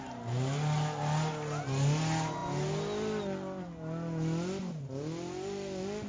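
Engine of a modified off-road 4x4 revving hard as it climbs a steep dirt slope, its pitch rising and falling several times. It is loudest about halfway through and dies down near the end.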